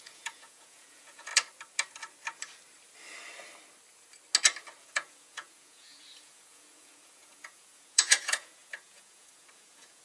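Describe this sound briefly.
Hand wrench and pry bar clicking and clinking against metal at irregular intervals, with a few short scraping stretches, as a belt-tensioning bolt is tightened while the pry bar holds the belt tight.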